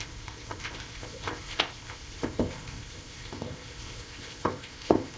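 Light, scattered clinks and knocks of dishes, glasses and cutlery at a set dinner table, about eight in all, the loudest about five seconds in, over a faint steady hiss.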